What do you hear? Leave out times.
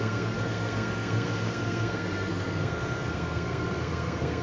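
Small homemade metal-melting furnace running, firing to melt copper and tin for bronze: a steady rushing noise with a thin, steady whine.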